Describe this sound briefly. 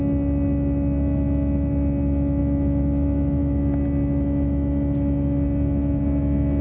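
Airbus A321-200 passenger cabin during the climb: the jet engines' steady drone, a deep rumble with several fixed humming tones over it.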